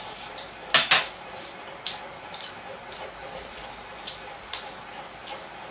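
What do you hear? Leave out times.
Eating by hand from brass plates: scattered light clicks, taps and wet squishes of fingers and food on the metal.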